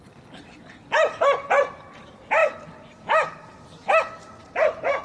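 A dog barking in a series of about eight barks: a quick run of three a little over half a second in, then single barks spaced roughly evenly until near the end.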